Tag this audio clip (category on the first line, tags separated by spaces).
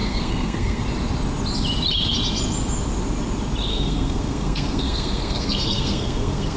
Soundscapes > Nature
artistic-intervention natural-soundscape nature sound-installation alice-holt-forest modified-soundscape soundscape raspberry-pi data-to-sound Dendrophone field-recording weather-data phenological-recording